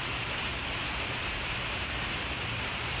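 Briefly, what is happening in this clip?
Steady hiss of recording noise with a faint low hum underneath, with no distinct events.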